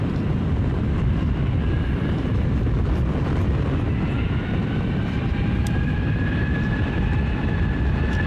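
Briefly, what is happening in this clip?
Airbus A321 jet engines running with a steady low rumble.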